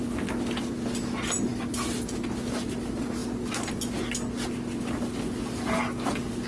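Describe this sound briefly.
A puppy and an adult dog play-fighting: scuffling and quick clicks and thumps of paws on bedding and mat, with a few short whimpers. A steady low hum runs underneath.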